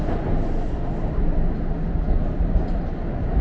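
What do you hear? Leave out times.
Tehran Metro train running, heard from inside a passenger car: a steady loud rumble of wheels on the rails with a low hum underneath.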